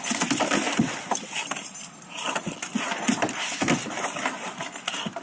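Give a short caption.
Bulldog puppy scrambling up a plastic slide: rapid clicks and scrapes of claws and paws on the plastic, with some low grunting sounds.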